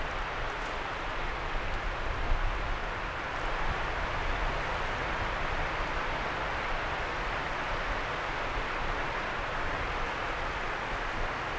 Soundscapes > Nature
Brown bears clamming at Silver Salmon Creek, Alaska
Coastal Brown Bears digging for clams at Silver Salmon Creek, Lake Clark National Park, Alaska
Beach, Seagulls, Waves, Coast, FieldRecording, Bears